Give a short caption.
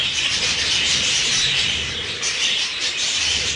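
Budgerigars chattering: a dense, steady twittering of many overlapping chirps.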